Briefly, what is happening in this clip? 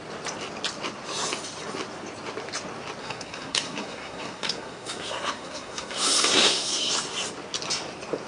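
Close-up eating of crispy fried chicken drumsticks and crispy pata (deep-fried pork knuckle): crunchy bites and wet chewing with many small clicks.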